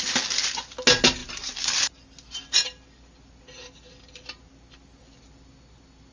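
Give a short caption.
Instant-ramen cooking sounds.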